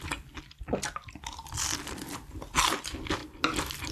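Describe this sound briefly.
Close-miked wet slurping and chewing of thick, saucy cheese Buldak fire-chicken noodles: a dense, continuous run of sticky smacks and clicks.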